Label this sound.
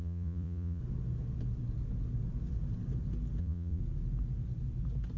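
car engine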